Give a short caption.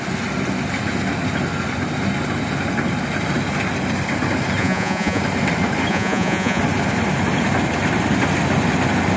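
New Holland TC56 combine harvester running as it cuts rice.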